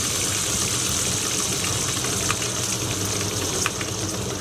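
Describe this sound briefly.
Electric drive motor running steadily, belt-spinning a homemade two-cylinder Scotch yoke engine at speed, a hum with a high hiss that the builder calls really noisy; the engine itself runs smoothly with no hammering or knocking, just a few faint ticks.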